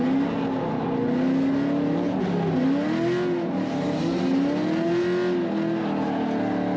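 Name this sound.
car engine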